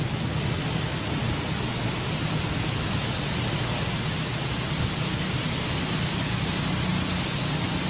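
Steady, even rushing hiss of wind on the microphone, with a very short dropout to silence just after the start.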